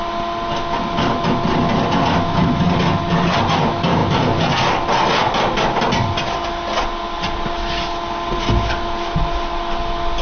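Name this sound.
metal scraping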